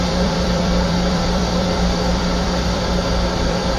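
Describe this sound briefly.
Steady hum and rumble of an MTA Long Island Rail Road M7 electric railcar inside its small restroom, with a constant low tone.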